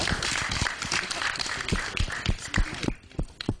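An audience clapping: a scatter of irregular hand claps that thins out and stops about three seconds in.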